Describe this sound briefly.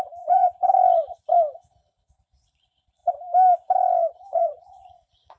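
Recorded spotted dove cooing played loudly from a portable speaker as a bird-hunting lure.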